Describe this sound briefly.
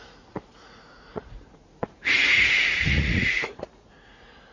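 A hiker's footsteps clicking on granite rock and faint breathing while climbing.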